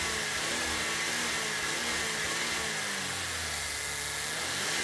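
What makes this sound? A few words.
car engine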